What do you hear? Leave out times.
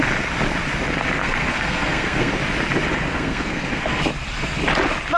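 Wind buffeting a helmet-mounted camera's microphone as a mountain bike rolls over a rough dirt track: a steady rumble with scattered knocks and rattles from the bumps.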